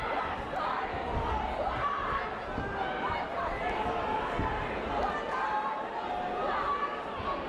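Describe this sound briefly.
Boxing crowd cheering and shouting, many voices overlapping at a steady level.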